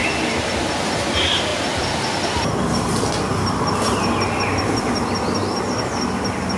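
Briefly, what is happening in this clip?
Forest ambience: a steady background of insects.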